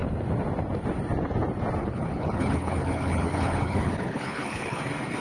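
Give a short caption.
Wind rushing over the microphone of a moving vehicle, over a steady low engine and road hum.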